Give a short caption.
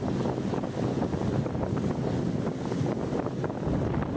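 Wind buffeting the microphone over the steady drone of a speedboat's engine and the hull rushing through the water at speed.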